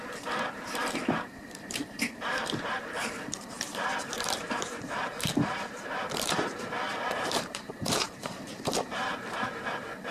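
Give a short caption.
Light jingling and clicking from a dangling wand cat toy as kittens bat and grab at it, in many small irregular clicks.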